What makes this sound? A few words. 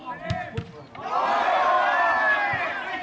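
football game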